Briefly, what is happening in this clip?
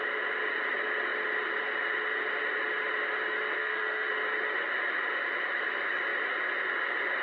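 Uniden Bearcat 980SSB CB radio on channel 19 AM, its speaker giving steady static hiss with nobody talking.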